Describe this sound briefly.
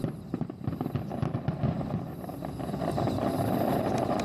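Starmine aerial fireworks barrage.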